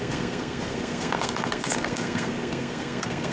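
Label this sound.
plastic cup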